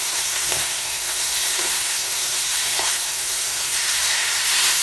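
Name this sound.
stir-frying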